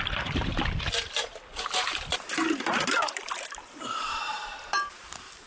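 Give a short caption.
Water splashing and sloshing as a plastic cup and a spoon are swished and rinsed in shallow water.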